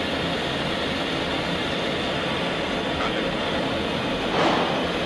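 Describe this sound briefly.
Steady rushing noise inside a jet fighter's cockpit in flight, engine and airflow together.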